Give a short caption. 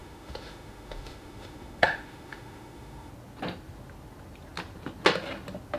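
A small plastic portable humidifier being refilled.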